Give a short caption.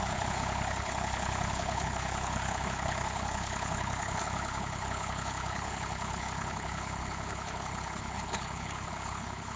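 Eicher 485 tractor's diesel engine running steadily under load while it pulls a rotavator through a flooded paddy field, puddling the mud.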